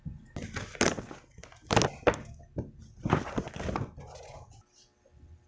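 Paper gift bag rustling and crinkling as it is handled and tipped open, with a few light knocks; the handling stops about five seconds in.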